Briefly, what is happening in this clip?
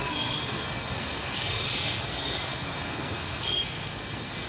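An emergency-vehicle siren wailing, slowly rising and falling.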